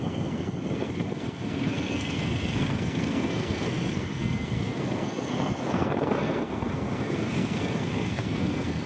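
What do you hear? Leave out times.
Motorcycle engine running steadily while being ridden, a continuous rumble with road and wind noise.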